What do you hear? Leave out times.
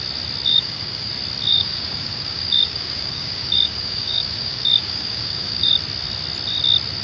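Crickets at night, faint.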